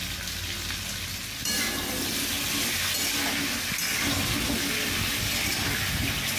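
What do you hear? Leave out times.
Potato pieces and chopped tomato frying in oil in a metal kadai: a steady sizzle, with a metal spatula scraping and clinking against the pan as they are stirred.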